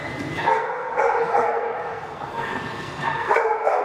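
Dog barking: two drawn-out barks, one about a second in and another near the end.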